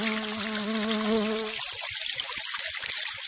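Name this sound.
bee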